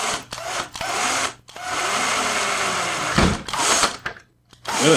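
Power drill boring into the plastic barrel plate of an IBM Model M keyboard, drilling out a rivet post for a bolt: several short runs of the drill with brief pauses, the longest about a second and a half, and a sharp click about three seconds in.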